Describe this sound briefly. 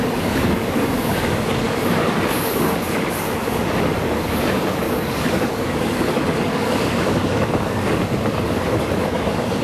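Intermodal freight train of double-stack container and trailer cars rolling by, its steel wheels clattering over the rail joints in a steady, unbroken run of clicks and rumble.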